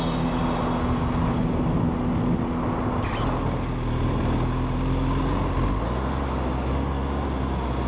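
Big adventure motorcycle's engine running at a steady speed, with wind and riding noise over it. The low engine note shifts slightly about five and a half seconds in.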